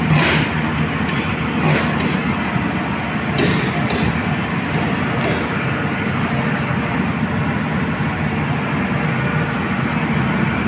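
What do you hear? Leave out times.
Hyundai crawler excavator's diesel engine running steadily as it lifts a trailer concrete pump slung from its bucket.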